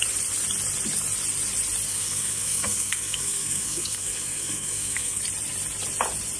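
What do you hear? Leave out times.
Carrot slices frying in hot oil in a pan: a steady sizzle, with scattered light clicks of tongs against the pan as the pieces are lifted out.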